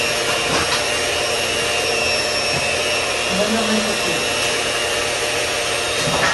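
Electric hand mixer running steadily, its beaters whirring through cake batter in a mixing bowl, with a few clicks near the end.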